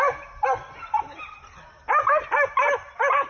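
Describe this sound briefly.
Young Original Mountain Cur squirrel dog barking up a tree, treeing.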